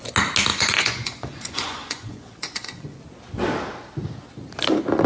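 A few light clicks and taps of the can being handled, then an Easy Cheese aerosol can dispensing spray cheese in two short hissing sputters near the end.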